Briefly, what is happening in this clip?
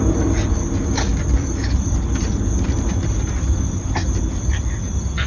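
Steady high-pitched insect trill over a low rumble, with a few light clicks scattered through it.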